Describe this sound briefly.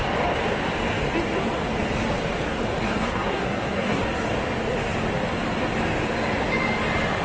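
Steady ambient din with indistinct voices mixed into it, even in level throughout with no distinct events.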